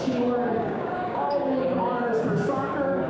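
An announcer's voice over a public-address system in a large gymnasium, echoing off the hard walls and floor.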